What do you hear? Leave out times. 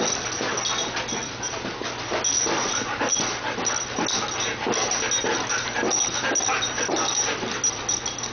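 A golden retriever making short, irregular play noises as it lunges and bounces at a cat.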